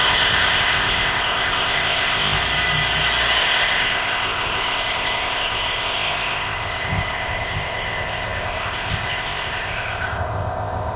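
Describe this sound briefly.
PM-25MV CNC milling machine cutting an aluminium soft jaw: a steady spindle motor whine under a hiss that grows louder in stretches.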